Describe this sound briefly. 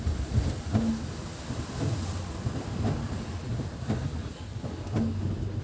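Bus engine and road noise: a steady low rumble with irregular knocks and rattles.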